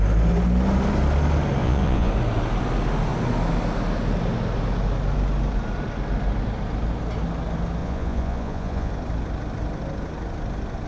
Funchal, Largo do Phelps - taxi stop
one of the taxi drivers has a tv installed in his cab. the muffled conversation you can hear comes from the tv show, low pass filtered by the body of the car. at some point the driver opens the door, the customer gets in and they take off.
4 June 2015, 23:42